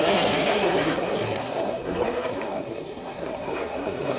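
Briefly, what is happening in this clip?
Devinci Wilson downhill mountain bike descending a rocky gravel trail, heard from a helmet camera: wind rushing over the microphone and the tyres rumbling and crunching over loose stones, swelling and easing with speed.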